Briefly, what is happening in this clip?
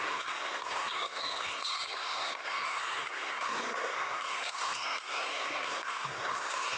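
Table tennis balls clicking off the table and sandpaper bats in an irregular run of sharp pings during a rally, with more clicks from neighbouring tables. A steady background noise of the hall runs beneath.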